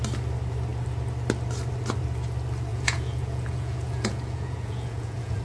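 A spatula stirring chunks of chicken in a metal wok, with about half a dozen short scrapes and taps against the pan, over a steady low hum.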